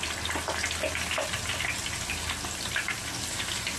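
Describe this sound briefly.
Hot oil sizzling steadily, with scattered sharp crackles and pops, as ginger-garlic paste and chicken pieces fry in it.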